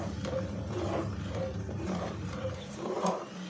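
Metal spoon stirring a thick brown syrup in a steel pot, scraping the pot in a rhythm of about two strokes a second over a steady low rumble.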